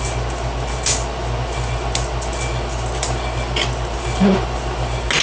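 Knife blade clicking and scraping as it pries glued wooden marquetry pieces off the back of a small panel: a few sharp ticks, then a louder half-second scrape near the end. The pieces are glued a little too tight.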